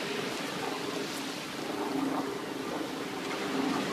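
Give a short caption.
Open shoreline ambience: a steady wash of wind and water with a low engine hum that swells and fades.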